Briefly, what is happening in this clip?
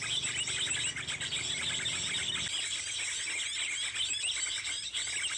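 Small birds chirping and twittering without pause, many calls overlapping.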